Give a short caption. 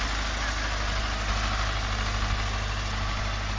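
Tractor engine running steadily as it pulls a mounted plough through the soil.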